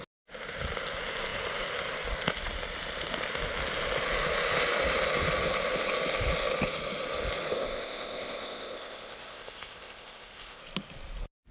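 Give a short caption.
Diced beef, onion and garlic sizzling in hot oil in a pot.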